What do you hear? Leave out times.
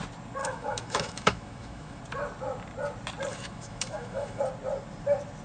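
An animal's short, pitched calls in quick runs of three or four notes, with light clicks and one sharper tap of small parts being handled on a workbench.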